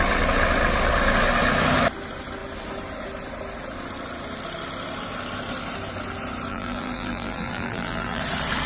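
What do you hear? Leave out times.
Mercedes W124 300D diesel car running.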